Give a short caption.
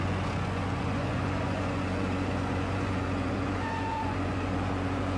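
Farm tractor's diesel engine running loud and steady under heavy load while it pulls a loaded trolley up out of a dirt pit.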